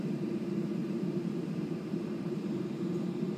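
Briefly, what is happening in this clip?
Boeing 737's jet engines at low taxi power heard from inside the cabin: a steady hum with faint steady whine tones, not rising toward takeoff thrust.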